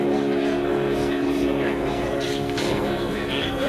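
Electric guitar chord left ringing through an amplifier, several notes held steady and then fading out about halfway through.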